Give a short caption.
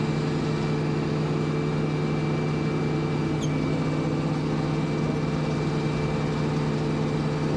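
Sawmill's power unit running steadily, driving the spinning circular saw blade with a constant low drone and no cut under way.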